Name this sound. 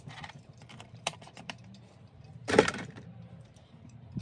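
frying food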